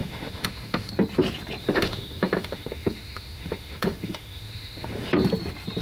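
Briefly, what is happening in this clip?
Plastic zip tie being pulled tight, its teeth ratcheting through the lock: scattered clicks and small plastic rattles.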